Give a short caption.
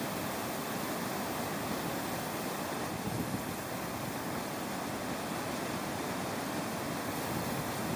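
Steady rushing noise of whitewater rapids on the Ottawa River, a big standing wave breaking continuously.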